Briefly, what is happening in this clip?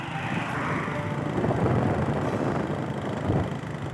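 Motorcycle riding along at speed: engine running under a rushing wind noise on the microphone that swells and dips.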